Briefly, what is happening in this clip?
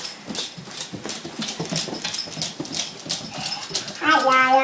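A small dog's claws clicking on a hardwood floor as it walks: quick, irregular light taps.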